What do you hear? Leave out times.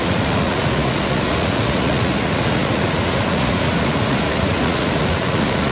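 Minoh Falls, a tall waterfall, plunging into its pool: a steady, even rush of falling water with no change in strength.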